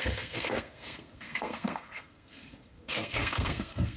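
Spice packets and containers being handled on a kitchen countertop: packets crinkling, with light knocks and clinks as things are picked up and set down, in two busy spells with a quieter gap between.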